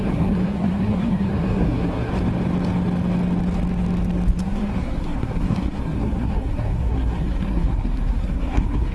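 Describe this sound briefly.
Cabin noise of a Boeing 737-800 taxiing after landing: a steady low rumble of its CFM56 jet engines and wheels on the pavement, with a faint hum.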